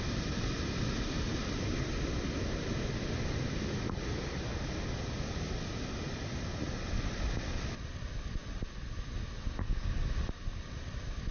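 Mountain stream rushing down a white-water cascade, a dense steady roar of water. About seven and a half seconds in it gives way to gusty wind on the microphone, with a few faint knocks.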